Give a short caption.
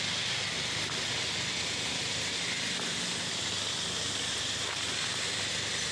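Steady outdoor background hiss, high and even.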